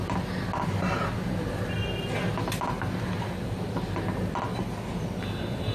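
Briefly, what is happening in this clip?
Wooden spatula knocking and scraping against a kadai while stirring kadhi.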